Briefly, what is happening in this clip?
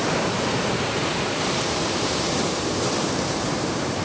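Ocean surf breaking on a sandy beach, a steady wash of waves with wind on the microphone.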